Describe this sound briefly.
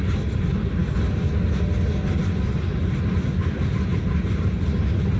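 Freight train of tank cars rolling past: a steady, loud rumble of steel wheels on rail.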